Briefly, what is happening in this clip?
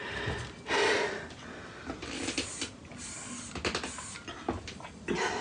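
A woman catching her breath after a kettlebell workout interval.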